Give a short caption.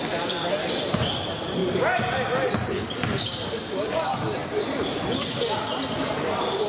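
A basketball bouncing on a hardwood gym floor during play, with sharp knocks throughout, over a steady hubbub of voices from players and spectators in a large, echoing gymnasium.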